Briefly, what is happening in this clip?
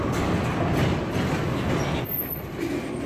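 Freight train of tank cars and hopper cars rolling past at close range: a steady rumble with the clatter of steel wheels on the rails.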